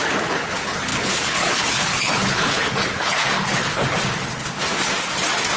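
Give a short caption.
Cat 226B skid steer loader's diesel engine running steadily under load while its grapple bucket crushes wooden racking, with repeated irregular crashes, thumps and cracking of breaking lumber.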